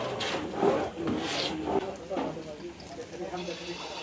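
Indistinct women's voices, with a few short scraping strokes of a ladle being worked through malpua batter in a large metal bowl.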